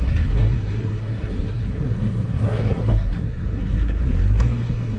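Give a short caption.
Red off-road 4x4's engine labouring under load as it climbs a steep, loose dirt hill, with gravel and stones crackling under the tyres.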